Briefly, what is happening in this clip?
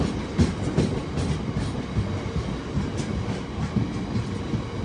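Freight train of loaded covered hopper wagons rolling past, a continuous rumble with wheels clattering over rail joints.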